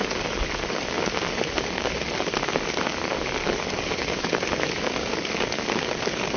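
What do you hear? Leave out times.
Steady rain falling on a surface: an even hiss dotted with many small, closely packed drop ticks, unchanging throughout.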